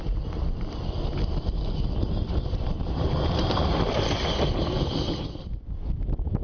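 Wind rumbling on the microphone, a dense steady noise with a thin hiss above it. Near the end the high hiss drops away briefly before the noise returns.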